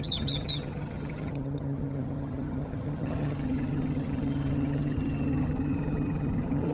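Toyota Land Cruiser Prado's engine idling, a low steady hum heard inside the cabin that grows a little louder near the end. A bird gives a quick run of four high chirps about half a second in.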